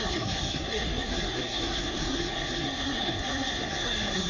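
Big-game lever-drag fishing reel whirring steadily under a hooked fish, with a constant high whine.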